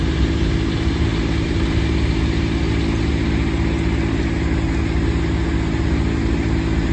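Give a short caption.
An engine idling steadily: a low, even hum with several steady tones, unchanging throughout.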